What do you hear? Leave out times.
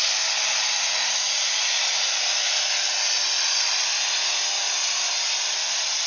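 Turbocharged diesel engine of a John Deere limited pro stock pulling tractor running flat out under the load of the pull, a loud steady scream with a high turbo whine and hiss.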